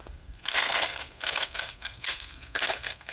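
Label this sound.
beads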